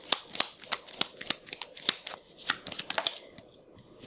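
A deck of Lenormand cards being shuffled by hand: a quick, irregular run of light snaps and flicks, a few a second, dying away near the end.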